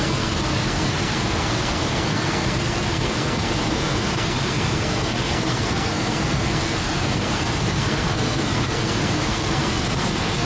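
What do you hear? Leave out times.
Small waterfall pouring over a rock ledge into a shallow, rocky creek: a steady, unbroken rush of falling water.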